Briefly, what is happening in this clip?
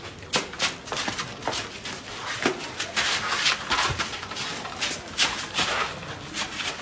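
Sandals and slides slapping and scuffing on paving stones, mixed with knocks of a rubber ball being kicked about, in quick irregular clicks.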